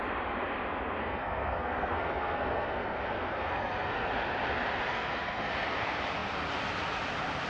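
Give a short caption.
Boeing 737 jet airliner rolling out on the runway just after touchdown, its engines giving a steady, loud roar.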